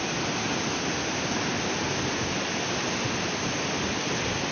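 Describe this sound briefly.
Waterfall: a large cascade of water pouring down a rock face, a loud, steady rushing.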